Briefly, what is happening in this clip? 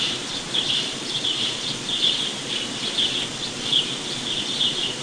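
Many small birds chirping rapidly and continuously in a dense chorus, over a steady low background hum.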